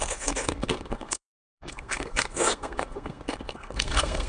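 Crunchy biting and chewing sounds of ice cream bars being eaten, in the close-up style of a mukbang eating video. The crackly bites break off for a moment of dead silence about one and a half seconds in, then resume and grow louder near the end.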